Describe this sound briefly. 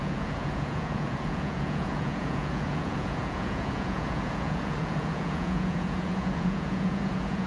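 A car driving through a road tunnel, heard from inside the cabin.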